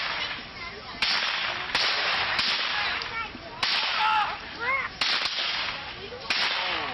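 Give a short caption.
Black-powder muskets firing in a reenacted Civil War skirmish: about ten sharp shots at uneven intervals, each trailing off in a short echo.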